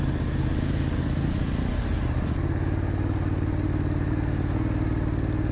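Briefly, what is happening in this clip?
Ducati Monster 821's L-twin engine running steadily as the bike is ridden over a rough, stony dirt road.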